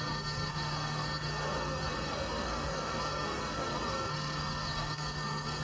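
Steady low electrical hum over a faint even hiss: room tone, with no speech.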